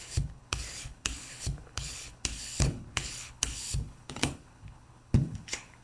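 A flat applicator tool rubbed hard back and forth over the paper back of a photograph on an acrylic block: a quick series of short scraping strokes, about two to three a second. The rubbing presses the photo onto the adhesive for full adhesion.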